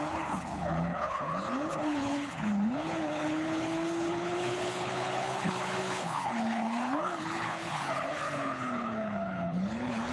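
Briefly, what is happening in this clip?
Drift car engine revving up and down hard while the rear tyres squeal and skid through a smoky slide.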